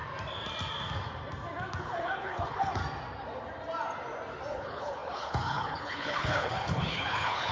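Volleyball being struck in a gym, with sharp smacks of the ball on hands and arms standing out, several in the second half as a rally gets going. Players and spectators talk and call out around it.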